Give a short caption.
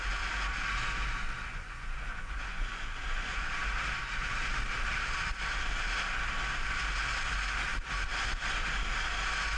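Wind buffeting a helmet-mounted GoPro 3 camera's microphone during a ski descent, a steady loud rumble, with the hiss of skis sliding over groomed snow.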